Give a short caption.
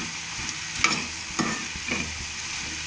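Chopped ivy gourd, onion and tomato sizzling in oil in a metal kadai.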